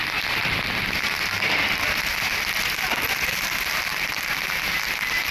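Rain falling steadily, a patter of many small drops ticking close by.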